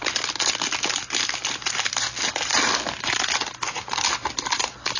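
Plastic wrapper of a basketball trading-card cello pack crinkling and tearing as it is pulled open by hand, a dense run of sharp crackles.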